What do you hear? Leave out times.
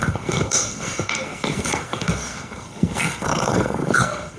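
Small dog biting and pawing at an empty plastic drink bottle: the thin plastic crackles and crunches in quick, irregular clicks.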